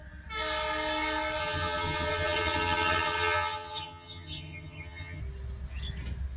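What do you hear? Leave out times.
Horn of an approaching Indian Railways locomotive.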